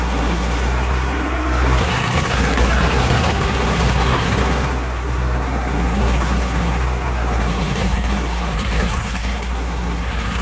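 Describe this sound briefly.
Diesel farm tractor engine running steadily while pulling a trolley loaded with soil.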